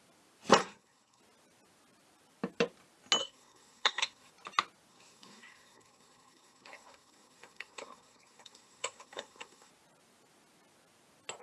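Metal parts of a Minarelli vertical moped engine's secondary transmission (gear shafts and gears) clinking and knocking as they are handled and taken apart: scattered sharp clinks, the loudest about half a second in, with a quick run of them a few seconds later and another cluster near the end.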